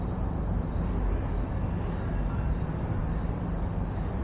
Late Night Crickets, Santa Fe
NM, USA